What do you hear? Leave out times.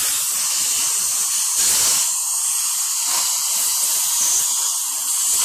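Dental drill and high-volume suction tube running in a patient's mouth: a loud, steady high-pitched hiss.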